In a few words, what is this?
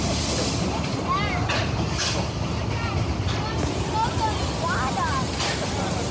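steam engine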